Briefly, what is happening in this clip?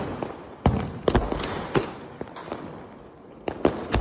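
A 120-shot sky-shot fireworks cake firing one shot after another: a dense run of sharp pops and bangs.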